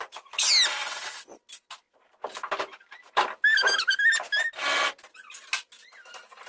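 Shop vac nozzle sucking at the car's interior in short bursts of rushing air, with squeaky whistling chirps as the nozzle seals against surfaces.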